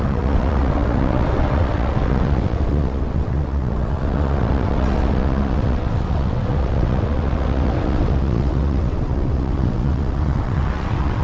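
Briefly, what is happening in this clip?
Car driving in city traffic: a steady low rumble of engine and road noise.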